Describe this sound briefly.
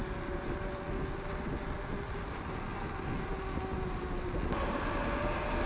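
Bafang BBSHD 1000 W mid-drive e-bike motor whining under power, its pitch climbing steadily as the bike gathers speed.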